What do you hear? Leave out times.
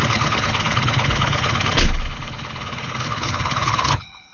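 Blue Ox Patriot brake unit running its setup cycle.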